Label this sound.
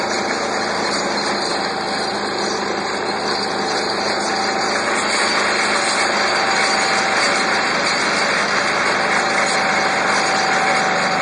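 pile driver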